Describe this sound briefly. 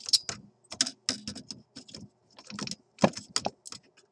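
Irregular metallic clicks and scrapes of pliers and a soldering iron working a capacitor lead on a solder terminal of a radio chassis while desoldering the old capacitor.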